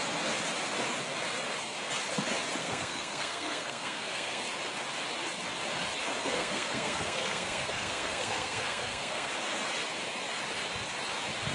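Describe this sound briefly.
Steady rush of water flowing through a ditch, an even hiss with no break.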